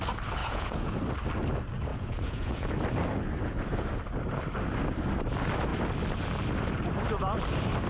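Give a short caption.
Steady wind buffeting the microphone over the rumble of knobby tyres on loose gravel and rock, with the constant clatter and rattle of a downhill mountain bike (a Pivot Phoenix carbon) bouncing over rough ground at speed.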